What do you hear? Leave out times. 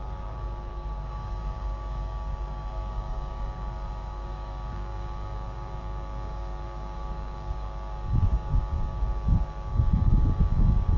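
Steady electrical hum from the nest-box camera's microphone.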